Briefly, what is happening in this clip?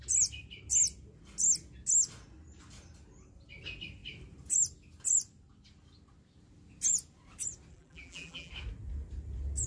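Young olive-backed sunbird calling in short, sharp chirps.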